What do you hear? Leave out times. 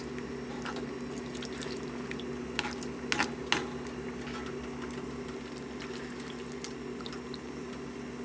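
Squid simmering in its sauce in a wok.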